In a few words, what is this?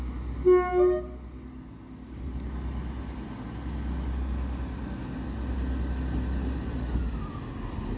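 diesel train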